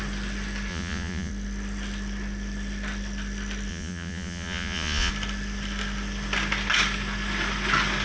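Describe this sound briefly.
16mm-scale narrow gauge model locomotive running round the track: a steady mechanical hum from its drive, with a few sharp clicks.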